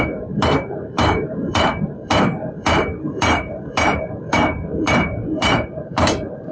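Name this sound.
hammer on anvil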